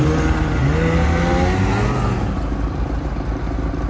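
Polaris snowmobile engines revving as the sleds pull away, the engine pitch climbing in steps for about the first two seconds, then settling into a duller, steadier drone as they move off down the trail.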